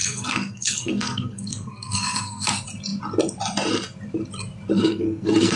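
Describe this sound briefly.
Close-up eating sounds of a blue ice treat being bitten and chewed: a steady run of irregular sharp crackles and clicks over low chewing noise.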